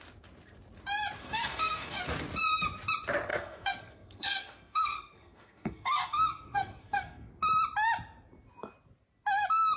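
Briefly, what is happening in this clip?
A puppy biting and chewing a plush squeaky toy, setting off repeated high squeaks in quick clusters.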